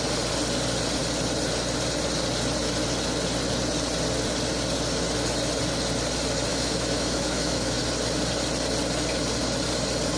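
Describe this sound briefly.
Water boiling hard in a steel pot of potatoes, a steady bubbling.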